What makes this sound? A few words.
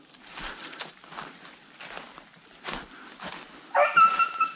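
footsteps, hounds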